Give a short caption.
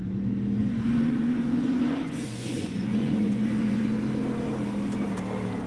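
Formula Offroad buggy engines revving hard as the cars climb a steep sand hill under full load.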